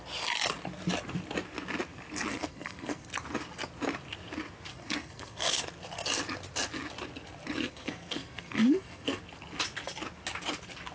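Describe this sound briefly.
Close-miked eating: wet lip smacks, sucking and chewing from two people eating spicy adobo chicken feet and rice by hand, irregular and steady.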